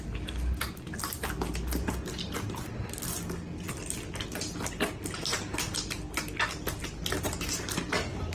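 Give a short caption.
Soft, wet dough being kneaded by hand, the palm rubbing and pushing it with irregular sticky clicks and squelches as water is worked in.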